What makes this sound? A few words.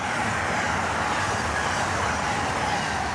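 passenger train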